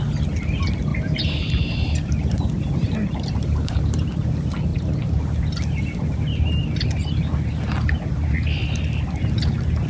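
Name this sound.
bird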